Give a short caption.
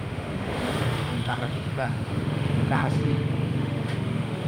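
Steady engine and road rumble of a vehicle driving through light traffic.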